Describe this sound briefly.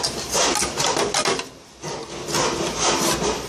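Woodworking noise.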